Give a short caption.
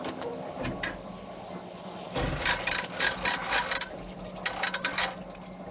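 Footsteps crunching over dry corn stubble as a fuel hose is dragged along, with light metallic clinks from the hose nozzle.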